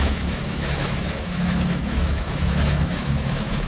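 Thin clear plastic food gloves crinkling as gloved hands rub and flex, over a steady low hum.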